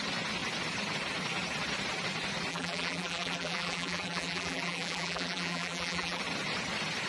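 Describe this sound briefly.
Heavy rain falling steadily: a dense, even hiss with no let-up.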